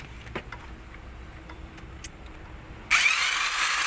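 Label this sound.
power tool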